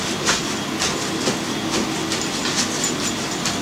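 Paper towels rustling and dabbing against a raw pork ham as it is blotted dry after soaking, in a series of short soft rustles about every half second.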